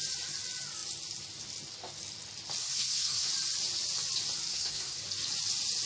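Hot oil in a kadhai sizzling as marinated prawns deep-fry. The sizzle eases a little, then swells again about two and a half seconds in.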